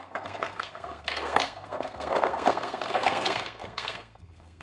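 Hard plastic Play-Doh letter and number stamp pieces clattering against each other and the table as they are shuffled by hand. It comes in two rattling bursts and dies down about four seconds in.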